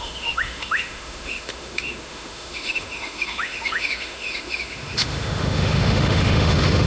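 Small birds chirping in short, quick calls, some sweeping upward. From about four and a half seconds in, a low rumble grows steadily louder.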